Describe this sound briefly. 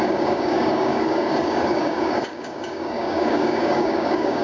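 LPG torch burner firing steadily into a clay flower-pot furnace while it melts aluminium.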